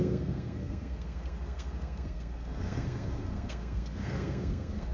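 Mercedes G400 diesel engine just started through its aftermarket tuned exhaust: the start-up rev flare dies away over the first second and the engine settles into a steady idle rumble.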